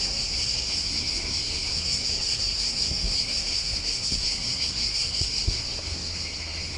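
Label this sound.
insects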